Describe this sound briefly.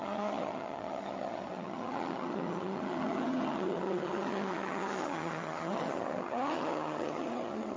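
Several supercar engines, among them a Lamborghini Gallardo's V10, revving hard and accelerating away, with repeated rising and falling sweeps in pitch. A short steady low engine note sits in the later part.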